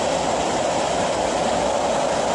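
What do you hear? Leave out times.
River water rushing over a small waterfall and a cobbled stone weir: a steady rush of falling water.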